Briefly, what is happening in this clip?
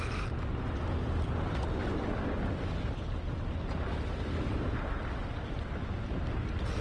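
Wind buffeting the microphone over sea water rushing and churning at the stern of a fishing boat, with the Mercury outboard running low underneath.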